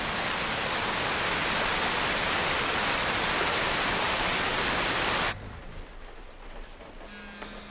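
Steady hiss of heavy rainfall, swelling slightly and then cutting off suddenly about five and a half seconds in, leaving quiet room tone.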